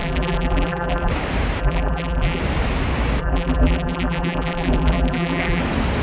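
Steady rush of the Rhine Falls' water mixed with low wind buffeting on the microphone, with a small bird giving two short runs of high chirps, about two and five and a half seconds in.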